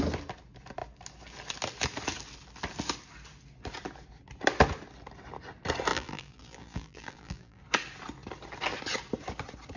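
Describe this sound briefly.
A cardboard trading-card mega box being opened by hand: irregular crinkling and tearing of its wrapping, cardboard flaps rubbing and card packs being pulled out and handled, with many sharp clicks and taps.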